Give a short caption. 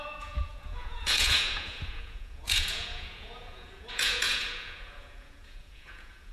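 Indoor airsoft skirmish: many sharp snaps and taps of airsoft guns firing and BBs hitting plywood and cardboard barriers, with heavy footfalls and thumps. Several louder bursts of noise and some shouted voices are mixed in.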